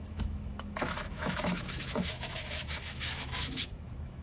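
Wooden pizza peel scraping across the oven's stone floor as a pizza is slid off it, about three seconds of rubbing and scraping starting about a second in.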